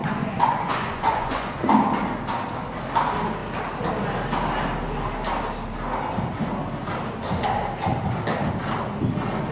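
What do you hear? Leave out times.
A horse cantering and jumping on sand arena footing, its hoofbeats in a steady run of dull knocks.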